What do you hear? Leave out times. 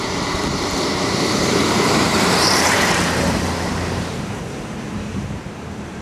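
Vintage military truck driving past close by.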